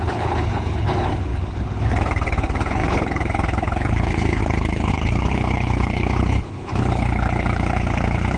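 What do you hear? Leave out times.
Swaraj 735 XT tractor's three-cylinder diesel engine running steadily under load as the stuck tractor sits in sand.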